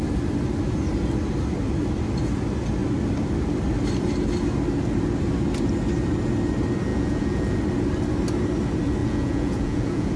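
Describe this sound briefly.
Steady cabin noise inside an Airbus A320-214 with CFM56 engines: a deep, even rumble of engines and airflow.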